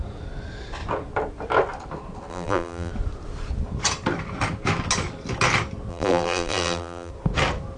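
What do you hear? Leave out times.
Small screws and a screwdriver being picked up and handled.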